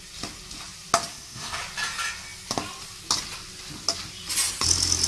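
Dried bitter gourd slices sizzling as they fry in hot oil, stirred with a metal spoon that knocks against the pan about once a second. The sizzle grows louder near the end, then cuts off suddenly.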